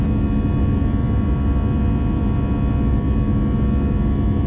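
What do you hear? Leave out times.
Steady in-flight cabin noise of an Airbus A220, its Pratt & Whitney PW1500G geared turbofans giving a constant drone with several held tones over a low rumble.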